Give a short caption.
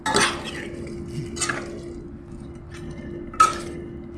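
Metal spoon stirring pork pieces in a stainless steel pot, knocking and scraping against the pot's side with several sharp clinks spread out. A steady low hum runs underneath.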